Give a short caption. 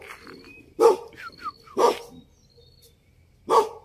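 A dog barking repeatedly, about a dozen short barks.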